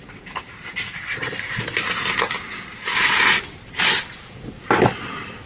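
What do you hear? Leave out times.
Items and packaging being handled while unboxing: scattered clicks and knocks of objects set down and picked up.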